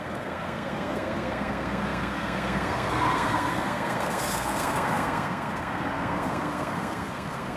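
Steady outdoor background rumble and hiss that swells a few seconds in and eases off again.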